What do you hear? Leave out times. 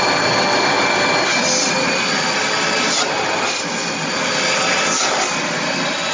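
MD central vacuum cleanout unit, two three-stage 5.7-inch vacuum motors in air series, just started with the motors wired in electrical series for a low-speed soft start.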